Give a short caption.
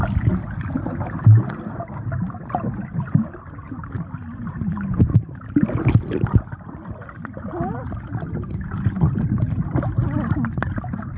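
Muffled water sloshing and gurgling, with irregular knocks and bumps throughout.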